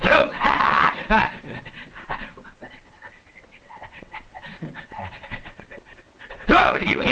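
A man's heavy, breathy panting and grunting, loudest about half a second in and again near the end, with quieter rustling and breath between.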